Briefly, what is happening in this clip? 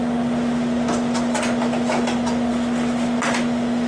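Scattered light clicks and knocks of a plastic food-storage container and its lid being handled.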